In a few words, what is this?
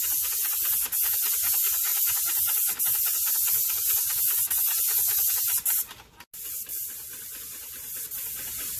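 paint sprayer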